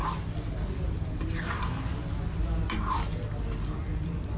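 Metal ladle stirring chicken pieces with yogurt in a kadhai: soft wet squishing strokes, with sharp clicks of the ladle against the pan at the start, about two and a half seconds in, and near the end.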